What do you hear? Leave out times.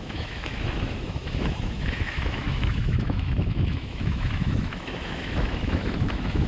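Wind buffeting the microphone of a point-of-view camera on a mountain bike, over the rumble of knobby tyres rolling on a dirt singletrack. Frequent short knocks and rattles come from the bike going over bumps.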